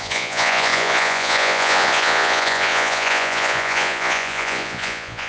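Applause from the seated legislators of a parliamentary chamber. It starts at once, holds steady for about four seconds and then dies away near the end.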